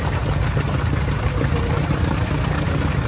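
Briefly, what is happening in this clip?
Off-road vehicle's engine running steadily while driving along a trail, heard from on board, with a deep, constant rumble and rushing noise over it.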